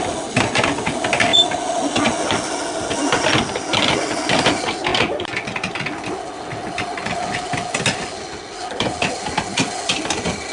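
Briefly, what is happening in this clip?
Steel bar clamps being tightened with a wrench on a glued-up wood panel.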